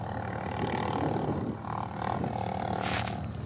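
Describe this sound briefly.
Air horn of an approaching Union Pacific GE ES44AC lead locomotive sounding a chord in several blasts.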